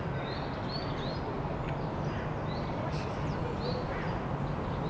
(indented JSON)
{
  "title": "Botanic Gardens",
  "date": "2020-03-27 17:00:00",
  "description": "The gentle and soothing paradise of Belfast seemed unchanged, while there would more people on a Friday afternoon. Nature always stood above any of the sounds us humans would generate in this magnificent playground.",
  "latitude": "54.58",
  "longitude": "-5.93",
  "altitude": "17",
  "timezone": "Europe/London"
}